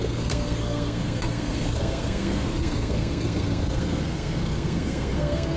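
Rusi Mojo 200cc motorcycle engine running at idle, a steady low rumble, with two sharp clicks in the first second and a half.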